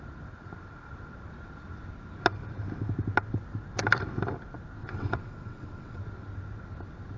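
Rappelling gear clicking and rattling: a sharp click about two seconds in, a run of small ticks, then the loudest cluster of knocks just past four seconds and a last few near five and a half, over a steady hum.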